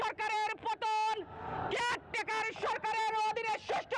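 A man shouting protest slogans in Bengali through a megaphone, in short loud phrases with brief breaks between them.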